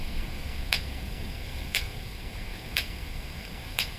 a small electrocution of a tree - KODAMA document
electric sparks between an electric fence and a tree in two different locations.
recorded during the KODAMA residency at La Pommerie September 2009.
Saint-Setiers, France, 20 October 2009, ~14:00